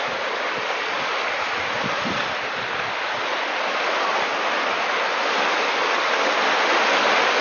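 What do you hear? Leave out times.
Sea surf washing and breaking over rocks.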